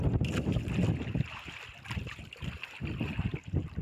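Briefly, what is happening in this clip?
Wind buffeting the microphone on a small outrigger boat in a choppy sea, with water slapping around the hull.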